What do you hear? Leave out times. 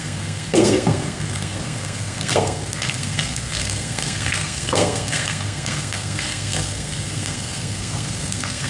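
Wooden spatula stirring onions and chili powder frying in a wok, with a soft sizzle.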